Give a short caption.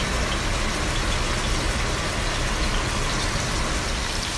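Ribeye steaks searing in oil in a hot cast-iron skillet: a steady sizzle.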